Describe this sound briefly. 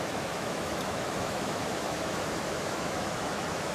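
Steady rush of river water pouring over a dam spillway and churning through the whitewater below it.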